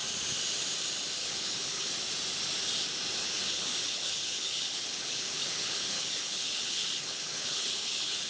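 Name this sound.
grinding disc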